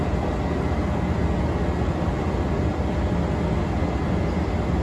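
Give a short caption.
E200-class electric locomotive running at the head of a passenger train as it starts off and pulls slowly forward: a steady hum with a thin steady whine above it.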